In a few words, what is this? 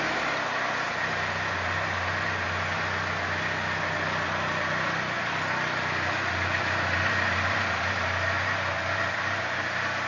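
motorcycle engine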